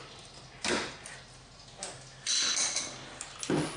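Hand work on the plastic fender-liner fasteners in a wheel well: two sharp clicks in the first second, then a short whirring burst from a cordless driver about two and a half seconds in, and a few lighter clicks near the end.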